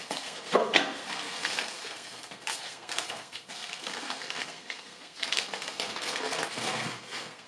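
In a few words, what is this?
household objects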